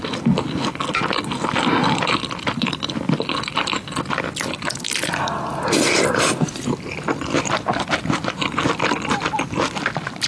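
Close-miked chewing of a mouthful of pork kimchi stew, full of small wet clicks and crackles, with one louder, longer mouth sound about six seconds in.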